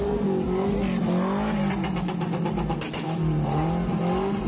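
Small pickup truck's engine revving hard while drifting, its pitch swinging up and down again and again as the throttle is worked. A rapid patter of sharp clicks comes in about two to three seconds in.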